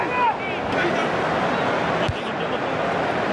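On-pitch sound of a football match in an empty stadium: players' shouted calls over a steady hiss of ground ambience, and one sharp ball kick a little past the middle.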